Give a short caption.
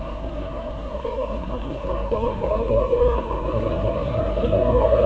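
Electric commuter train's traction motors whining with a steadily rising pitch as it accelerates, growing louder over the rumble of the train.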